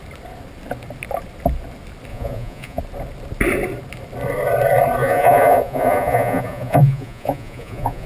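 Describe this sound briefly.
Muffled underwater noise heard through a dive camera's housing.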